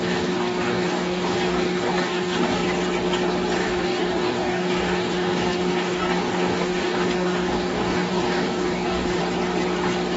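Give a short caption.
Water trickling and splashing steadily as it circulates through a reef aquarium, with a steady low hum underneath.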